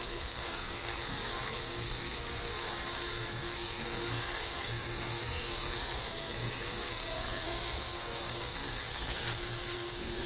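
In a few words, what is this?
machine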